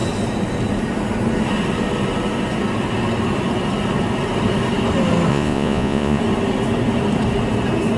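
Steady running noise of a moving road vehicle, a mix of engine and tyre rumble, as picked up by a dash cam inside the car.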